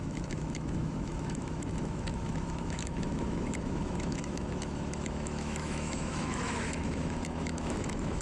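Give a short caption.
Motorcycle engine running steadily at cruising speed, with road and wind noise.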